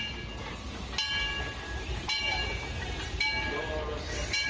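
Disneyland Railroad steam locomotive No. 4, Ernest S. Marsh, rolling slowly into the station with a low rumble, its bell ringing about once a second.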